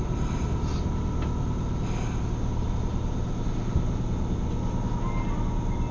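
Subway car interior as the train brakes to a stop in a station: steady low running rumble with a faint steady whine and a few light clicks. A sudden hiss right at the end as the doors open.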